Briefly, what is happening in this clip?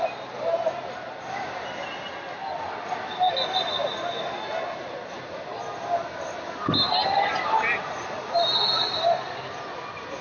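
Wrestling tournament hall ambience: distant voices and shouts in a large echoing hall.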